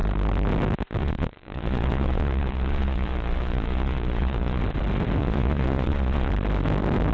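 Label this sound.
drone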